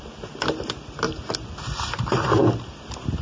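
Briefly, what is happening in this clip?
Steel saw chain clinking and rattling against the guide bar and the chainsaw's housing as it is handled and fitted, in irregular clicks.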